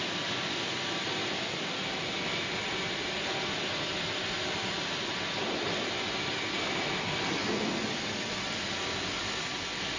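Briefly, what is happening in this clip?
CNC machining centre running.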